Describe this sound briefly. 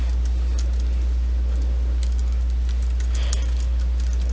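Computer keyboard being typed on: a run of faint, irregular keystrokes over a steady low hum.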